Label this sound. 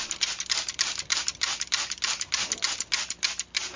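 spray bottle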